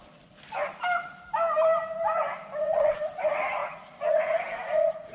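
Several beagles baying, long drawn-out bawls and shorter barks overlapping one another from about a second in: hounds in full cry on a rabbit's trail.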